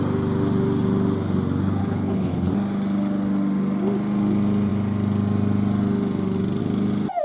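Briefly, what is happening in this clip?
A lawn mower engine running steadily.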